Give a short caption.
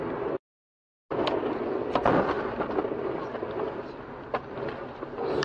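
Road noise inside a car skidding on an uneven, snowy road, with several sharp knocks and thumps from the car jolting.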